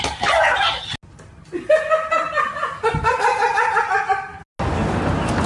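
A person laughing in a run of short bursts, cut off abruptly and followed by a steady background hiss with a single click.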